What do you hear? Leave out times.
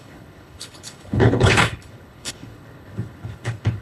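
Paper and craft pieces handled on a desk.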